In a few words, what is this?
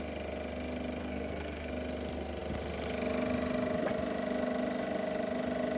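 film projector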